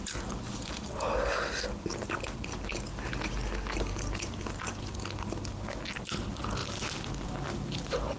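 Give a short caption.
Close-up biting and chewing of a crusty tombik döner sandwich: a string of crisp crunches and wet mouth clicks.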